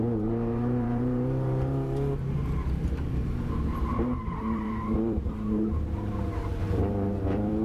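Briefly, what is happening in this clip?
Race car engine heard from inside the cabin, revving hard and dropping back again and again as it is driven round a tight course, with tyres skidding.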